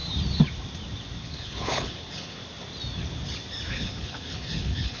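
Outdoor ambience: birds chirping in short falling calls now and then over a steady high-pitched insect drone, with a brief thump about half a second in.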